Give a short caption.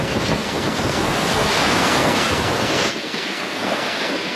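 Sailboat's hull pushing through a choppy sea: water rushing and splashing along the side, with heavy wind buffeting on the microphone.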